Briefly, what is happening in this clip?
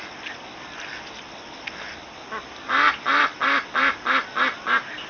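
A duck quacking in two runs of rapid calls.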